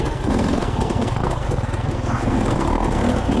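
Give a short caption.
KTM enduro dirt bike engine being ridden along tight single track, revving up and falling back over and over as the throttle is opened and rolled off, with brief drops in level.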